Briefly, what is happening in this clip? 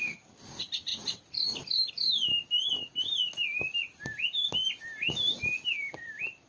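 A songbird singing: a run of quick, varied warbling chirps.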